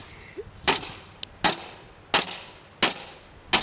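Desktop computer case being struck again and again with a long bar: five hard blows, each with a short ring, about three quarters of a second apart.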